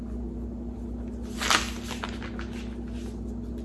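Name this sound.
book page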